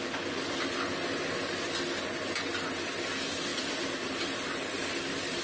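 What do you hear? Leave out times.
Sliced bitter gourd and tomato sizzling as they are stir-fried in a wok, with a metal spatula scraping and clinking against the pan now and then.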